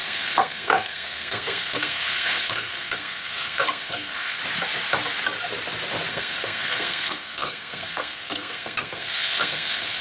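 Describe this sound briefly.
Chicken breast and sliced chili peppers sizzling in a hot metal wok while a metal spatula stirs and scrapes against the pan. A steady frying hiss runs throughout.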